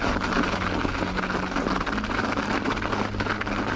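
Ibis Ripmo V2 mountain bike rolling downhill over packed snow: steady ride noise from the tyres and frame, with many small rattles and a low hum.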